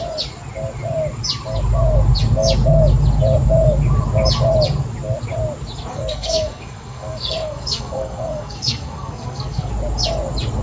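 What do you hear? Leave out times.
Spotted doves cooing in runs of short, low, repeated notes, with small birds chirping high above them, over a low rumble.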